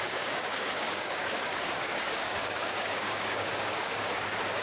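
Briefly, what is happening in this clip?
Muddy flash-flood water rushing steadily across a road, a constant even wash of water noise.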